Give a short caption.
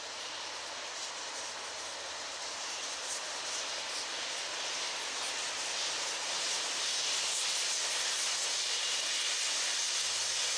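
Narrow-gauge steam train (Puffing Billy's NA-class 2-6-2T tank engine 12A) drawing nearer and growing steadily louder, steel wheels clattering over the rail joints.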